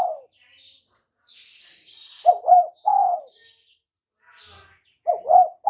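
Spotted dove cooing its three-note phrase of two short coos and a longer, falling croo. Two full phrases come about three seconds apart, and the tail of one is heard at the very start. Faint high bird chirps sound in between.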